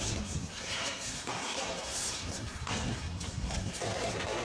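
Eton Fives rally: the hard fives ball smacking off the players' gloved hands and the court walls, a sharp crack every half second to a second, over the scuffing footsteps of the players on the court floor.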